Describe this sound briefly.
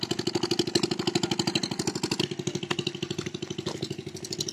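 A motor engine running steadily with a fast, even pulse.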